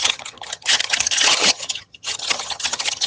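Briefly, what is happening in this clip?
Yu-Gi-Oh! booster pack wrapper being crinkled and torn open.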